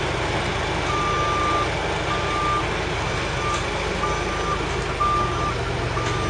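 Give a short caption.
Propane-fuelled forklift running with a steady low engine hum.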